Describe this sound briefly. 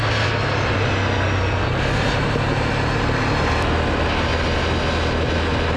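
A vehicle engine running steadily with a strong low hum.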